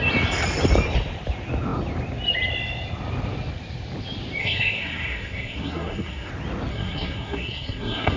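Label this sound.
songbird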